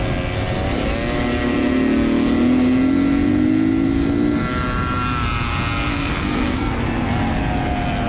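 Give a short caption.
Dirt bike engine revving up through the gears and dropping back, over and over, as the bike rides along.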